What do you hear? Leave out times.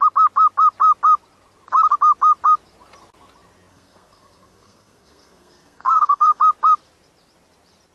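Zebra dove (perkutut) cooing: about eight phrases, each a rapid run of staccato notes, separated by short pauses.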